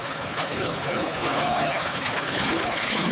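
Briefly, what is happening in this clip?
Nissan SR20VE 2.0-litre four-cylinder engine of an off-road buggy running at low, fairly steady revs as the buggy crawls over rough, muddy ground.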